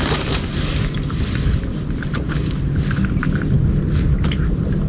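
Light clicks and knocks of fishing tackle and two freshly caught perch being handled in a boat, over a steady low hum.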